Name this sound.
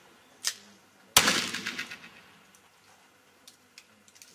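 pistol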